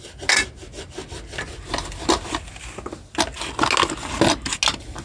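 Rubbing and scraping of plastic toys being handled, in short irregular strokes, the sharpest about half a second in and a cluster around four seconds in.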